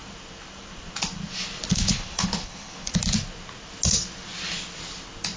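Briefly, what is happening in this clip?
Typing on a computer keyboard: irregular key clicks in short flurries.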